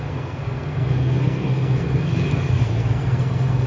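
A steady low rumble that gets louder about a second in.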